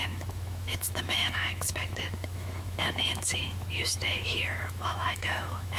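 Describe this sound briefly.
A person reading a story aloud in a whisper, phrase by phrase, with small mouth clicks, over a steady low hum.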